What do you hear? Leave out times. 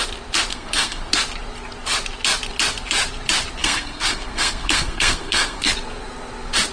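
A hand trigger spray bottle pumped over and over in quick succession, each squeeze a short click and spritz, spraying rust converter onto a rusty steel floor pan.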